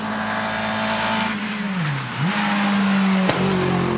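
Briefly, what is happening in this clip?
Rally cars' engines revving hard at racing speed, the pitch climbing and dropping again and again with gear changes and lifts off the throttle.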